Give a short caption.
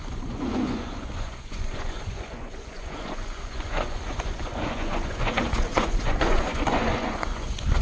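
Mountain bike descending a rough dirt singletrack: tyres running over dirt and loose stones, with frequent rattles and clicks from the bike over the bumps. Wind buffets the helmet-camera microphone as a steady low rumble.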